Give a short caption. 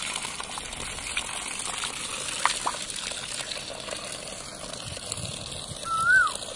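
Water gushing steadily from the open gate valve at the bottom of a drip irrigation screen filter, flushing out the dirty water the filter has caught, with a few light splashes as a hand dips into the water in the open filter housing.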